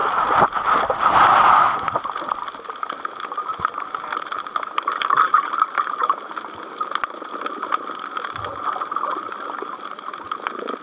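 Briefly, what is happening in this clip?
Underwater ambience recorded through a camera.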